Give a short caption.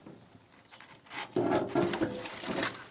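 New plastic brush segments being handled and fitted onto a powered grass collector's brush drive shaft: irregular clicks, knocks and brief rubbing as the pieces are pushed into place.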